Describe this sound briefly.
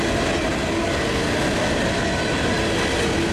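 Freight cars of a passing mixed freight train rolling steadily past a level crossing: the continuous running noise of steel wheels on the rails.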